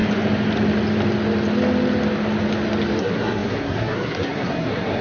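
Hot oil sizzling with faint crackles as pieces of tempe deep-fry in a pan, over a steady low hum.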